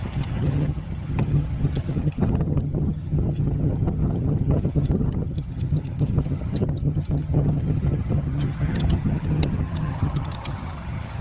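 Gusty wind buffeting the microphone, with many short metallic clicks and clinks of carabiners and climbing hardware being handled at a belay anchor.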